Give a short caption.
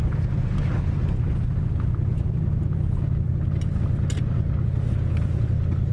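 1989 Ford Mustang GT's 5.0 V8 running steadily with a low rumble.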